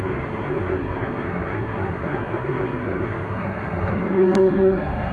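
Steady electrical hum of a hydroelectric plant's medium-voltage switchgear room, a low drone with a few held tones over an even rushing noise. A deeper tone joins a little past halfway, and there is one faint click about four and a half seconds in.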